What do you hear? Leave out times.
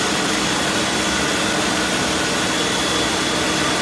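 Car wash air-dryer blowers running.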